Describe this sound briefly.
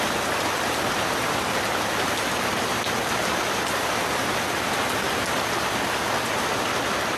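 Heavy rain falling steadily, an even hiss with occasional sharp clicks of single drops striking a surface.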